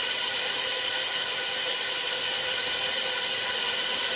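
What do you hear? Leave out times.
Steady machine noise in a laser-marking workshop: an even hiss with several constant whining tones.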